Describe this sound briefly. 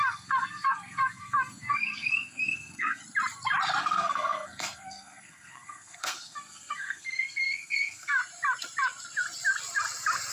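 Domestic tom turkeys gobbling over and over in fast rattling bouts.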